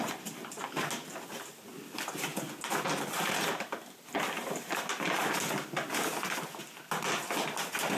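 Brown paper bag crinkling and rustling in irregular bursts as a small dog paws and noses at it and a kitten scuffles inside.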